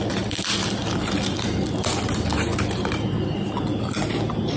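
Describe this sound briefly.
Crisp papads being broken by hand: a few sharp crackling snaps.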